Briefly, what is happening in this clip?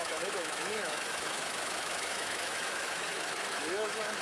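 Mitsubishi Pajero Full's 3.2-litre four-cylinder turbodiesel engine running steadily at idle, heard close up in the open engine bay. It runs well just after its intake and EGR system has been decarbonized.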